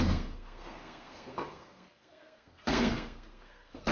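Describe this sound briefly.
Heavy slams of a body dropping backward onto a hard floor with the elbows striking down, in a backward dropping elbow strike drill.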